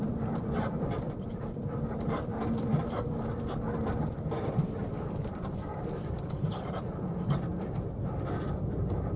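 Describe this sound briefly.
Mercedes-Benz OH1526 coach's diesel engine running under way, heard inside the cabin with tyre and road noise.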